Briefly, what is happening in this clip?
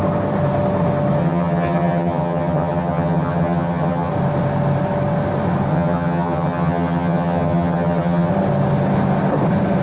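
JR West 221 series electric train, with field-added excitation control, running at a steady speed, heard on board: a steady drive whine over a low rumble, with a few sharp clicks from the wheels over the rails.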